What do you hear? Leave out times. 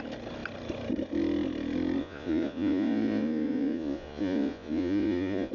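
Off-road dirt bike engine under hard riding, its pitch rising and falling over and over with short drops as the throttle is chopped and reopened, with scattered clattering knocks.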